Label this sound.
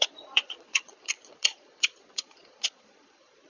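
chewing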